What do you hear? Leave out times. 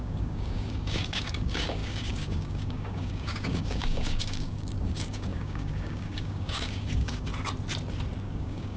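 Carving knife scoring and slicing across a small wooden block: faint, irregular scratches and small clicks of the blade cutting the wood, over a low steady hum.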